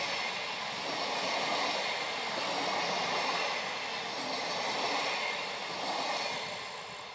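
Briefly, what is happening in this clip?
ÖBB passenger train of City Shuttle coaches passing close by, wheels running on the rails.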